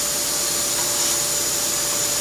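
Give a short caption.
Okamoto PSG52DX surface grinder running under power: a steady machine hum with faint constant whine tones.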